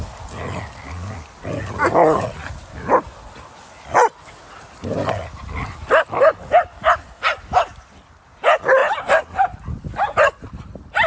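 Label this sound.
dog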